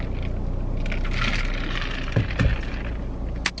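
Sipping a thick iced drink through a straw from a plastic cup: a soft sucking hiss for a couple of seconds. A few low knocks and a sharp click come near the end. A steady low hum of the car cabin runs underneath.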